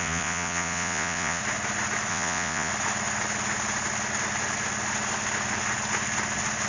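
Well pump's motor running steadily under load, with muddy water gushing out of the discharge pipe. The motor's sound comes from the pressure it is producing.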